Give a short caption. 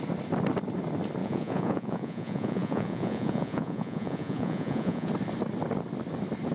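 Wind rushing and buffeting over a microphone held out of the window of a train moving at speed, mixed with the train's running noise on the track.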